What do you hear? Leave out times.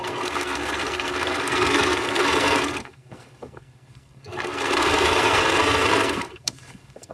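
Bernina 1010 home sewing machine stitching a straight seam through layered bag fabric.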